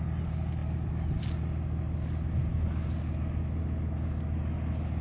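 Small helicopter's engine and main rotor running steadily while it sits on the ground, a low, even drone of the rotor beat with no change in speed.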